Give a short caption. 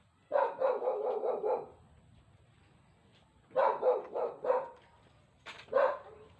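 A dog barking in repeated bouts of short, loud barks.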